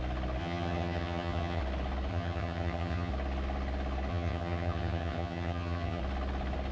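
2.2 L Perkins four-cylinder diesel engine of a 1984 Mazda B2200 mini truck running at a steady engine speed, a loud, even diesel drone with a strong low hum.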